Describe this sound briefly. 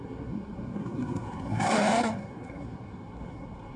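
Steady outdoor background rumble on an action camera's microphone.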